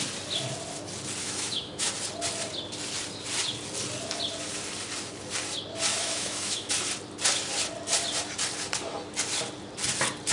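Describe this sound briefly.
Thin plastic bag crinkling and rustling in quick, irregular crackles as it is pulled over and pressed around a rack of marinated ribs.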